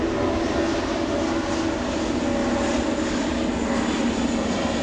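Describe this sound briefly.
Airbus A320's twin IAE V2500 turbofan engines at takeoff thrust on the takeoff roll: a loud, steady jet roar.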